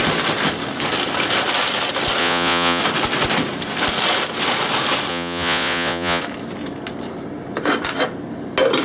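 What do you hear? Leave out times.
Plastic bag of mixed vegetables crinkling and rustling as the vegetables are poured into a saucepan of water.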